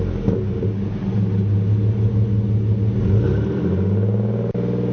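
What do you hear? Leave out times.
A 4.3L Vortec V6 heard at the tailpipe through a Gibson 3-inch cat-back exhaust with a packless muffler, warmed up and idling.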